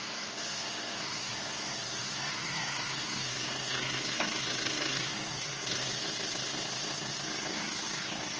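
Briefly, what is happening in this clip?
Small engine of a towable mini backhoe running continuously, its pitch stepping up and down as the machine is worked.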